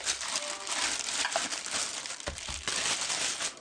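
Clear plastic bag crinkling and rustling as hands pull it off a plastic blender part, with scattered small clicks. It eases off shortly before the end.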